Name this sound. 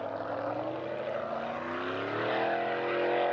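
boat engine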